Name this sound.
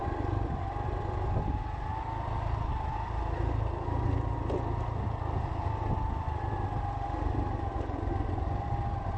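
motorcycle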